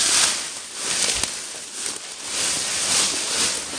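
Long grass rustling and swishing close by as feet push and trample through it, in repeated swells.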